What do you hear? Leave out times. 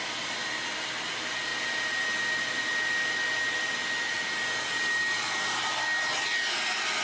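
Handheld heat gun blowing hot air across a painted surface: a steady rush of air with a thin, steady high whine.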